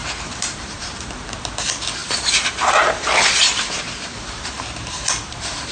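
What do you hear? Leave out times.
Pages of a hardcover book being handled and turned by hand.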